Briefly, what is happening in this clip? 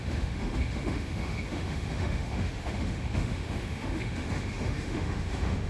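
Union Pacific oil train's tank cars rolling backward across a steel girder bridge: a steady low rumble of wheels on rail, with wheels clacking over the rail joints.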